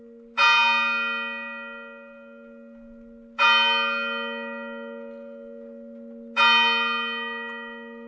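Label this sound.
church bell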